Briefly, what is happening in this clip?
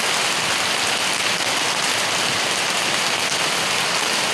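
Steady rain falling on the woods and field.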